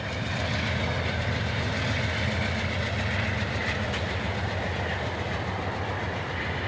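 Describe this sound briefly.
Diesel-hauled passenger train passing close by.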